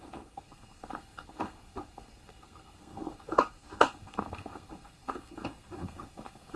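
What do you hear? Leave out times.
Plastic front bezel of a Samsung LED TV being handled and pressed into place over the panel: scattered light clicks, taps and rubbing of plastic.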